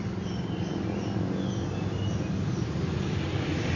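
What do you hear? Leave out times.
Street traffic made up mostly of motor scooters and motorcycles, with an occasional car, passing over a steady low engine hum.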